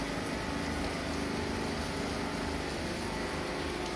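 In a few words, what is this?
rain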